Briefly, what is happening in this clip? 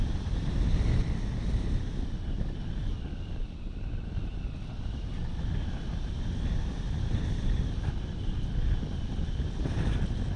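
Wind rushing over the microphone of an electric RC glider in flight.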